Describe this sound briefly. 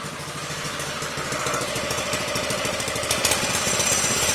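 Brand-new Predator 212cc single-cylinder OHV engine on a lawn edger, running steadily at about mid throttle on its first break-in run.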